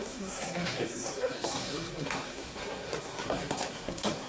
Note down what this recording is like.
bundestagswahl 2009, wahllokal in der grundschule, bundestag elections 2009, polling station at the elementary school